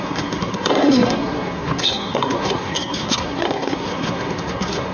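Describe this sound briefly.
Tennis rally on an indoor hard court.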